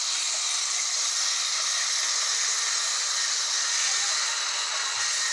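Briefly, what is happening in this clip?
Band sawmill running and cutting through timber: a steady, loud, high-pitched rushing noise.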